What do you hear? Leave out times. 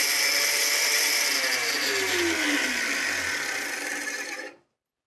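Metabo angle grinder with a cut-off disc starting up and cutting through square steel tubing. It runs steadily.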